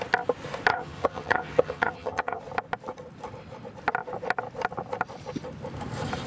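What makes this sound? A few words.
knife chopping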